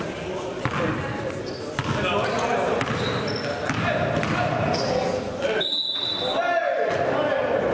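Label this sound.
basketball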